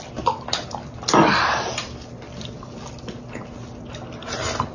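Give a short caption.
Close-up eating sounds: chewing, with fingers working rice and chicken on steel plates, and scattered small clicks.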